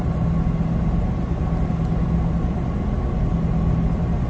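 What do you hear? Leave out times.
Semi truck's diesel engine and tyre noise heard inside the cab while cruising at highway speed: a steady low hum that holds an even pitch and level throughout.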